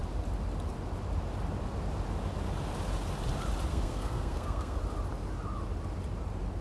Kings, Subd. B, NS, Canada - Wind in maize, crows and a long approaching tractor
Wind blows though a field of maize waiting to be harvested. The cobs are heavy. Crows call. Passing vehicles are separate events here and there is time to hear the tractor droning up the hill. As it crests the angle to its trailer changes and allows more freedom for clanking and banging.